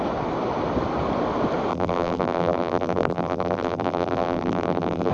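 Heavy rain pouring down, with floodwater running along the street: a steady rushing noise.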